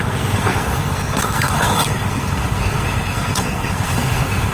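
A metal spatula clinking a few times against a steel wok and serving tray while braised food is lifted across: a handful of short sharp clicks, the clearest about one and a half seconds in and again near three and a half seconds, over a low steady background rumble.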